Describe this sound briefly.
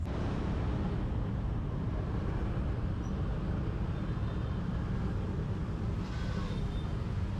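Steady street traffic noise, mostly a low drone of motorbike and car engines.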